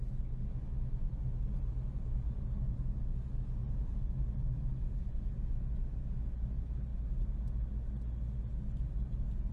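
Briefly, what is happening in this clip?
Car engine and road noise heard from inside the cabin while driving: a steady low rumble.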